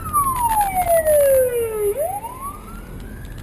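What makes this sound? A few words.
siren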